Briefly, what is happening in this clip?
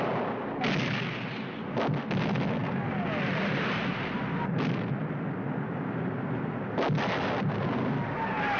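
Air-raid bombing: a continuous barrage of heavy explosions, with bombs whistling down in steeply falling pitch again and again between the blasts.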